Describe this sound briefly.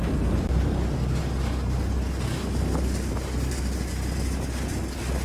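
Steady wind rush and low rumble of a small open-doored cable-car cabin running along its steel cable.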